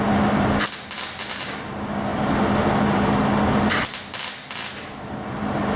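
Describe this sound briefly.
MIG welder arc crackling as thin sheet steel is stitch-welded, in several stretches broken by short pauses. A steady low hum runs underneath.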